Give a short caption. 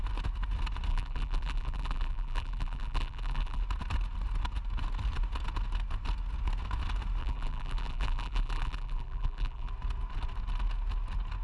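Motorcycle on the move, heard from a helmet-mounted camera: a steady rush of wind and road noise over a low engine rumble, with a faint steady whine.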